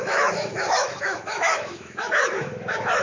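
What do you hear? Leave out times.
Several dogs barking again and again, with loud handling and movement noise around them.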